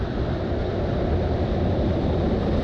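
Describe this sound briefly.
Police motorcycle siren wailing.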